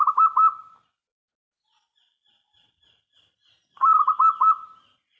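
Zebra dove (perkutut) cooing: two phrases about four seconds apart, each a quick run of about four notes.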